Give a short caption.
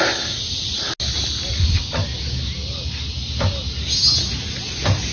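Outdoor ambience: a steady high hiss over a low rumble, with a few faint short sounds.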